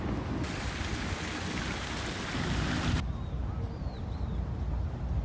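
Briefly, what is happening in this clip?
Low wind rumble on the microphone.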